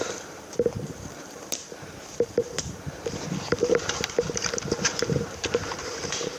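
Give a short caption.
Footsteps crunching and crackling on dry leaf litter and twigs.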